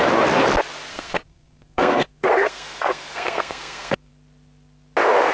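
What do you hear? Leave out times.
FM radio receiver hiss on the ISS satellite downlink.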